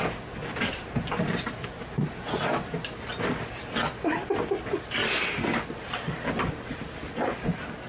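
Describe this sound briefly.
Wet dog rolling and wriggling on her back on towels over carpet, rubbing herself dry: irregular scuffling and soft thumps of fur against cloth.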